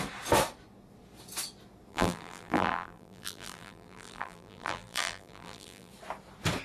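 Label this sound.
kitchen handling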